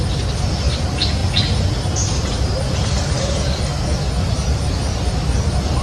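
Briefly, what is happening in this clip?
Outdoor ambience.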